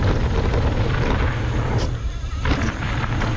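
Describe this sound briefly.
Mountain bike riding down a trail: a steady low rumble of wind buffeting the camera's microphone, mixed with the rattle and hiss of tyres and frame over the ground.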